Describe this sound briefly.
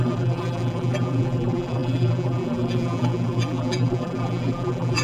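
Scattered light metallic clinks and knocks of hands and fittings at the drain of a stainless steel drinking fountain, over a steady low hum.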